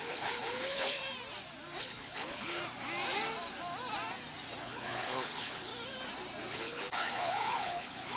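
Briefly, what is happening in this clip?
Several radio-controlled short-course trucks racing on a dirt track, their motors whining up and down in pitch as they speed up and slow through the corners, over the hiss of tyres on the dirt.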